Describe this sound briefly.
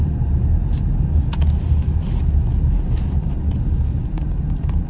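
Car driving at road speed, heard from inside the cabin: a steady low rumble of tyres and engine with scattered light ticks.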